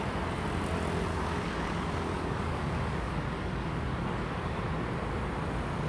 Civic Boulevard, Taipei City - Traffic Sound
Traffic Sound
Zoom H2n MS+XY